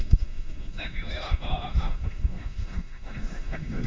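Wind buffeting the microphone in gusts, with a high-pitched, wavering voice-like call for about a second and a half in the middle.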